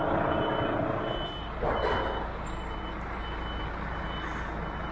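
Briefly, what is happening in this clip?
Truck reversing alarm beeping at an even pace, a single high tone, over a diesel engine running steadily.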